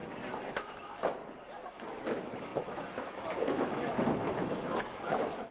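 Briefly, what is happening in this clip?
Skateboard wheels rolling on a rink floor.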